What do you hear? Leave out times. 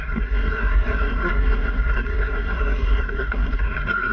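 Kubota BX sub-compact tractor's three-cylinder diesel engine running steadily while working its front loader bucket in snow.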